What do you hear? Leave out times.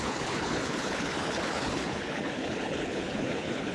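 Rushing water of a cascading mountain stream.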